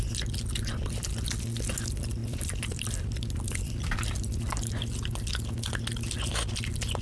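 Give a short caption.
Close-miked eating sounds: chewing and biting of meat torn from the bone and biryani rice, with many small wet mouth clicks over a steady low hum.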